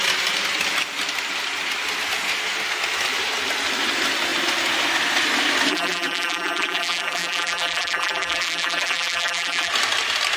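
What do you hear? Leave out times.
Model trains running on the layout's track.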